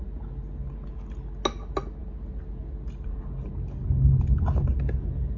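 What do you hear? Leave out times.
A person eating.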